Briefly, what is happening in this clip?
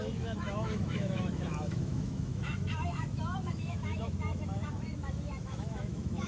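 People talking in the background, voices running on through the whole stretch, over a steady low rumble.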